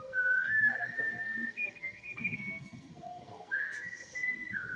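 A person whistling a slow tune: clear single notes, each held about a second, stepping up and down in pitch, with a rising slide into a note about three and a half seconds in.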